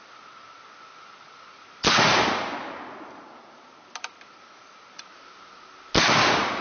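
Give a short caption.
Pedersoli Model 1859 Sharps infantry rifle, a percussion breechloader, firing paper cartridges with nitrated tissue-paper bases.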